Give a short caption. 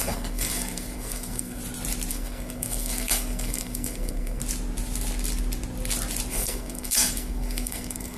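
Plastic packaging wrap crinkling and rustling as it is handled and pulled open, with three sharp clicks or taps.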